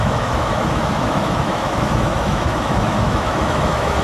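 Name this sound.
diesel locomotive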